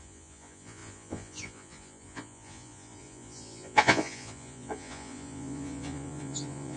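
Squirrel monkeys giving a couple of short, high, falling chirps over a steady high-pitched insect drone, with a few light clicks and a louder clatter about four seconds in. A low steady hum comes in from about five seconds.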